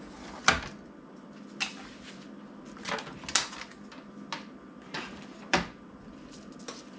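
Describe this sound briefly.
Sheets of vinyl and paper being handled, slid and laid down on a wooden table: a run of short, sharp slaps and rustles.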